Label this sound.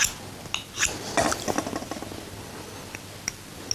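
secateur blades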